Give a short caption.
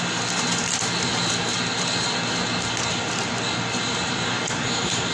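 Steady background hiss and low hum, with a few faint clicks from hands handling things at a kitchen counter.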